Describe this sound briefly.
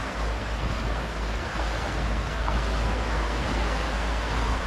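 Small sea waves washing in at the shoreline: a steady rush of gentle surf, with a low, unsteady rumble underneath.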